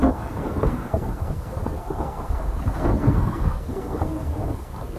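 Wind buffeting the microphone as an irregular low rumble, with water sloshing against the boat's hull.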